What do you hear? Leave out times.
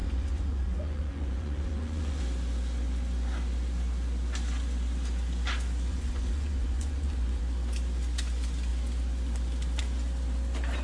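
John Deere excavator's diesel engine running steadily, heard from inside the cab, with a faint steady whine through most of it and scattered light clicks and knocks as the boom and thumb work the tree.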